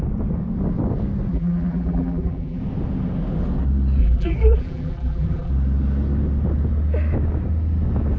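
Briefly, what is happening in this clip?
Wind buffeting the microphone over the low, steady rumble of a moving bus, heard from on its roof.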